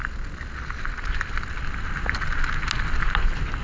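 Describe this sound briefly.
Mountain bike riding fast down a loose gravel trail: tyres crunching and the bike rattling over stones, with frequent small clicks and a few sharp knocks.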